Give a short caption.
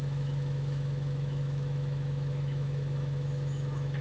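Single-deck bus's diesel engine idling while the bus stands, heard inside the saloon.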